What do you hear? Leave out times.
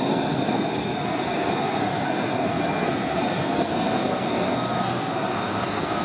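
Military aircraft engines running on the taxiway: a loud, steady noise with several constant high whining tones over it that never change.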